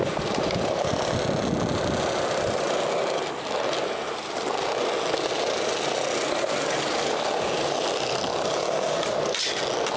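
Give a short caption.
Skateboard wheels rolling loudly over smooth concrete, broken several times by sharp clacks of the board popping and landing, with grinds along metal rails.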